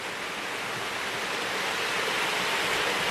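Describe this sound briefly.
Hornby OO gauge Class 43 HST model and its coaches running past on the track at about half power, a steady whirr of the motor and wheels on rail.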